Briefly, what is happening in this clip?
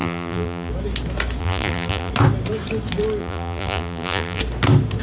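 Trading cards and rigid plastic top loaders being handled on a table: scattered light clicks and taps.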